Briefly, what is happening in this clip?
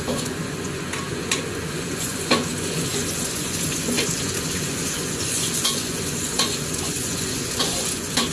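Ginger and garlic sizzling in a little hot oil in a pan as they are stir-fried to golden brown, with frequent light clicks of stirring against the pan.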